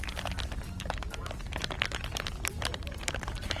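Clear plastic packaging of a squishy toy crinkling as hands squeeze the toy through the bag: an irregular run of small crackles and clicks.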